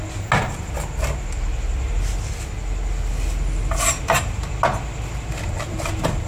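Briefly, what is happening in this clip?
Pizza-cutter wheel rolling through a baked paratha roll and knocking against a metal plate: a string of sharp metal clicks and clinks.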